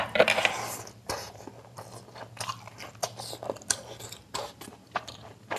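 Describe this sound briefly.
Close-up eating sounds of a man eating mutton biryani and curry by hand: wet chewing and smacking with many quick mouth clicks, along with fingers squishing rice into gravy on a steel tray.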